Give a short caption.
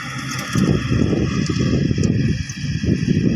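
Yanmar diesel tractor engine running steadily under load while driving a rotary tiller through grassy soil, with the tiller churning the ground.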